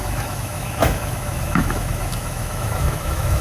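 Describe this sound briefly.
Truck running slowly, a steady low engine hum.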